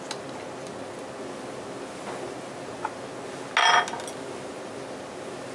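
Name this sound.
lens parts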